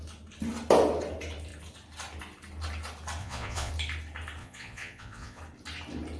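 A marmot chewing durian: wet smacking and quick clicking mouth sounds, with a brief louder pitched sound about half a second in, over a low steady hum.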